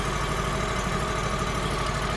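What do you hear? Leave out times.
Wood-Mizer LT35 Hydraulic sawmill's engine running steadily while its hydraulic loader lifts a log onto the mill bed.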